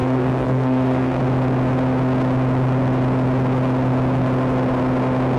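Onboard sound of a radio-controlled T-28D Trojan model airplane in flight: its motor and propeller running loud at a steady pitch, under a heavy rush of airflow over the microphone.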